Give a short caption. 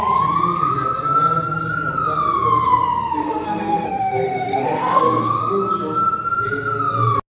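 Ambulance siren wailing.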